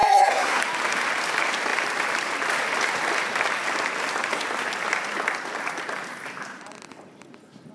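Audience applauding a graduate whose name has just been called, with one short whoop just after the clapping begins; the applause tails off near the end.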